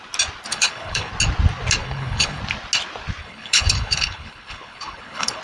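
Close-miked eating sounds of instant fried noodles: wet chewing and lip smacks heard as a quick run of sharp clicks, several a second, with brief slurps. The clicks thin out near the end.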